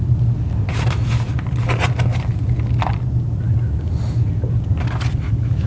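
Shredded cheese being sprinkled by hand from a disposable bowl onto a casserole: a few short rustling scrapes of fingers and cheese against the bowl, over a steady low hum.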